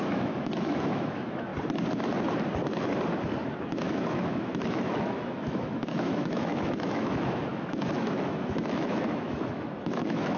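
Aerial firework shells bursting in a dense, continuous barrage: many sharp bangs every second over a steady crackling din, with a fresh loud burst about nine and a half seconds in.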